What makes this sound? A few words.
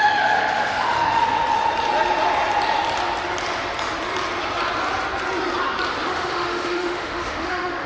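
crowd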